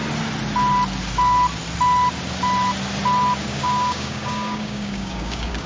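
Container-terminal machinery: a steady low machine drone with a warning beeper sounding seven evenly spaced beeps, about one and a half a second, which stop about four and a half seconds in.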